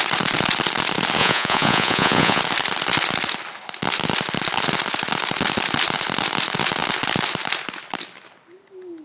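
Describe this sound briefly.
A fountain firework set in a laptop spraying sparks: a loud, continuous hiss packed with fast crackles.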